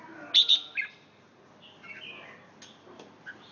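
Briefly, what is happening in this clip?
Red-whiskered bulbul singing.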